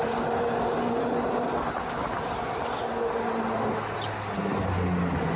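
Golf cart driving along a paved road: a steady motor hum over tyre and road noise, its tone shifting lower about five seconds in.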